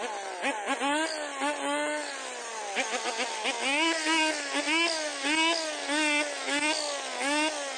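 Small Shibaura two-stroke brush cutter with a round metal blade, cutting grass. The engine's buzz dips in pitch and picks up again over and over, about twice a second from about two and a half seconds in, as the blade takes on grass and clears it.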